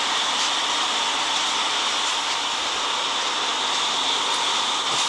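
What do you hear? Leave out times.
RENFE class 354 diesel locomotive hauling a Talgo Pendular train as it approaches and passes close by.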